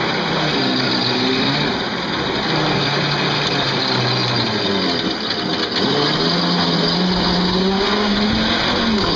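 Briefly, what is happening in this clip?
Electric bulldozer's motor running under load as it pushes a pile of dirt, a whining hum whose pitch wavers up and down with the strain.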